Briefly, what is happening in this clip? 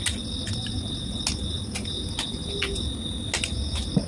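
Irregular small clicks and short scratches as the enamel is scraped off the ends of the copper magnet wire on a motorcycle stator coil, baring the copper so the wires can be joined. A steady chirring of crickets runs underneath.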